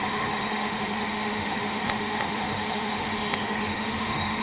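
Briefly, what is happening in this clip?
Ariston front-loading washing machine spinning an unbalanced load, its drum and motor running at a steady pitch without rising or falling, with a few faint ticks.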